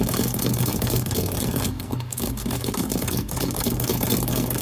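Rapid, closely spaced keystrokes on a computer keyboard, clicking steadily while text is deleted, over a steady low electrical hum.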